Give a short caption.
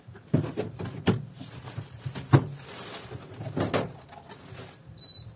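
Knocks and clatter from handling a top-loading washing machine and plastic bottles.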